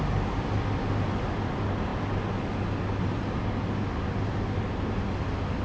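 Street traffic noise from cars passing, over a steady low hum.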